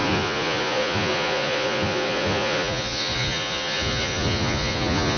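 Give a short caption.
Circular saw cutting along a wooden batten.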